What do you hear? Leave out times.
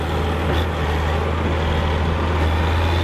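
Tractor engine running steadily with a low, even hum.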